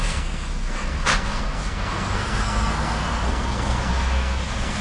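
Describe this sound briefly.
Diesel engine of a refuse truck running.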